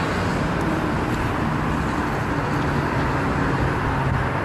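Steady outdoor rumble of distant road traffic, with a faint low engine drone underneath.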